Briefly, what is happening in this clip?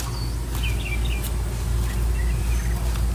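A delivered package being handled: its plastic mailer bag and cardboard box crinkling and rustling in several short bursts over a steady low hum.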